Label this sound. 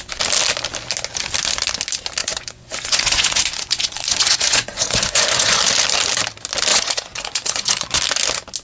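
plastic bag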